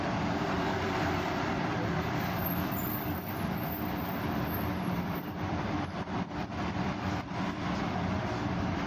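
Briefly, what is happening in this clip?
Busy street traffic: the engines of passing and idling vehicles run steadily.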